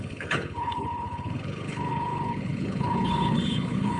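Level-crossing boom barrier's warning beeper sounding a steady high beep about once a second as the gate opens, over the running of waiting motorcycle engines.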